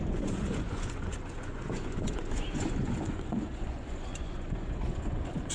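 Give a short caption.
Electric scooter rolling over a wooden boardwalk: a steady low rumble from the wheels on the planks, with irregular clicks and knocks as they cross the board seams.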